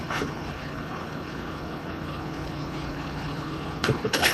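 A steady low hum, then, about four seconds in, sharp metallic snaps as bolt cutters bite through the handle of a bent metal spoon.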